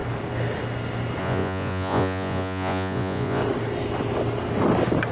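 Overcharged lithium-polymer battery venting and burning inside a sand-filled PVC containment tube: a steady hiss over a low hum, with a few faint crackles. About four and a half seconds in comes a louder pop, taken for another cell bursting.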